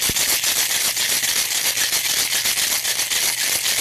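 Ice cubes rattling hard inside a metal cocktail shaker in a fast, even rhythm as a cocktail is shaken with ice.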